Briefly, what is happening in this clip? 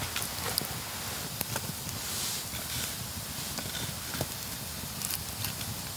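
Wood campfire of dead branches burning, with scattered sharp crackles and pops over a steady hiss.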